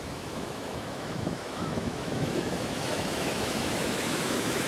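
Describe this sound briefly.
Ocean surf breaking and rushing through the shallows, with wind buffeting the microphone.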